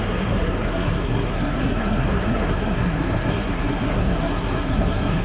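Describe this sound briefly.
Helicopter in flight, heard from inside the cabin: a loud, steady drone with a fast low beating from the rotor and thin, constant whining tones above it.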